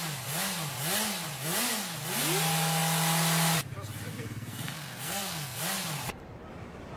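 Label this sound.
quad bike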